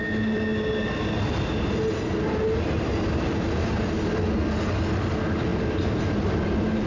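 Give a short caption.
Double-stack intermodal container cars rolling past, their steel wheels squealing in long, shifting high tones over the steady rumble and clatter of wheels on rail as the train takes a curve.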